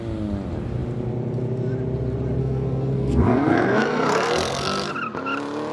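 A car's engine rising in pitch as it pulls away, then holding steady. About three and a half seconds in, a Chevrolet Camaro revs hard and spins its rear tires, tire squeal and hiss lasting a couple of seconds as it leaves in a cloud of tire smoke.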